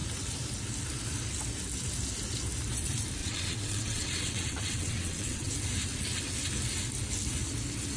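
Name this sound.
hose spray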